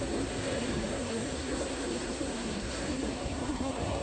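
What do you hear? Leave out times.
Injection moulding machines running: a steady hum with hiss, and a few sharp clicks or knocks scattered through.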